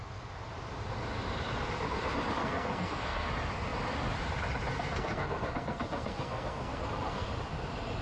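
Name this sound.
electric train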